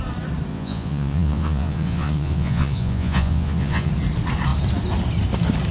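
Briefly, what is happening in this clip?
Hoofbeats of an Oldenburg mare moving under saddle on a sand arena.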